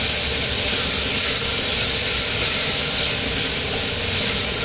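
Steady sizzle of sliced onions, ginger-garlic paste and salt frying in oil in an open pressure cooker.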